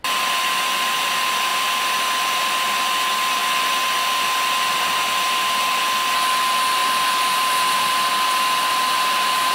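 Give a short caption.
Sandblasting gun in a blast cabinet spraying glass beads with compressed air at about 80 psi onto a Zippo lighter insert, stripping the plating to bare brass.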